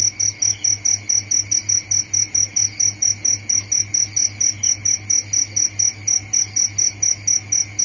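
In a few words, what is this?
cricket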